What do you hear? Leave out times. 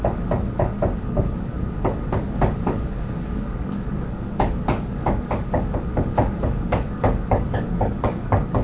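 Marker writing on a whiteboard: rapid, irregular clusters of short taps and scratches as each stroke is drawn, over a faint steady room hum.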